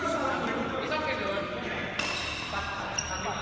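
Badminton rally sounds: sharp hits of racket on shuttlecock and shoes squeaking on the court floor, with voices in the background.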